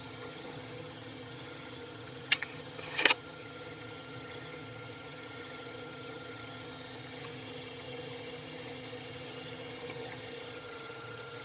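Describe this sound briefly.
A steady low electrical hum.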